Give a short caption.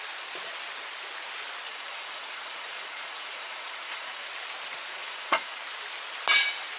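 Hand-held stone hammer striking hot steel on a stone anvil while forging: sharp clinking blows, each with a short ring.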